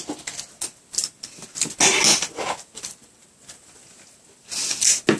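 Irregular light clicks and scrapes of a fork against a plate as food is picked at, with a cluster of louder clicks about two seconds in and another near the end.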